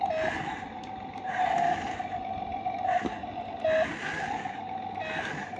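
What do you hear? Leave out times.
Remote-control toy excavator's small electric gear motors whirring in about seven short bursts as its arm and bucket move. A steady high hum runs underneath and dips briefly in pitch at some of the bursts.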